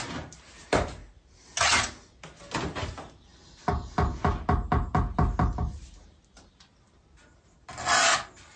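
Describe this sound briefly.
Mason's trowel scraping and spreading mortar on brickwork and tapping bricks into place: a string of short separate scrapes and knocks.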